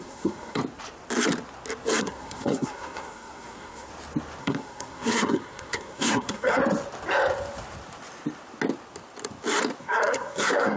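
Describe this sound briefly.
A round chainsaw file drawn by hand across the cutters of a chainsaw chain to sharpen it. Short rasping strokes come mostly in pairs, two per tooth, with brief pauses as the file moves to the next cutter.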